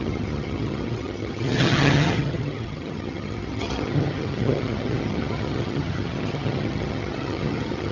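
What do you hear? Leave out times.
Steady whirring hum of a ceiling fan.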